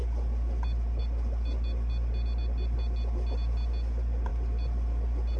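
Sailboat's inboard engine running steadily under way, a constant low rumble.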